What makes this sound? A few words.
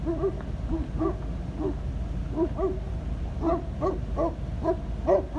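dog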